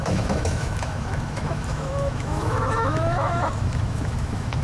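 Backyard hens clucking while they feed. A few sharp taps come in the first second, followed by a drawn-out, wavering hen call from about two seconds in to nearly four.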